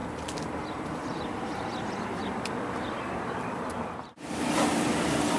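Steady outdoor traffic noise, with a few faint clicks. About three and a half seconds in it cuts sharply to indoor room noise with a steady hum.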